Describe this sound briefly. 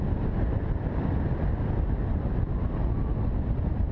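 Volkswagen GTI Mk6 driven flat out through an autocross course: a steady rush of wind on the camera microphone mixed with engine and tyre noise, with no breaks.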